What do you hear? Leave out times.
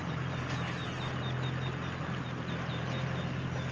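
Outdoor ambience: a steady low hum throughout.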